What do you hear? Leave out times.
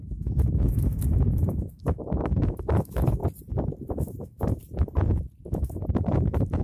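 Goats browsing dry scrub close up.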